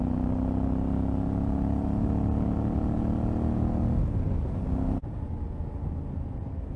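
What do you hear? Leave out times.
Yamaha Ténéré 700's parallel-twin engine running on the road.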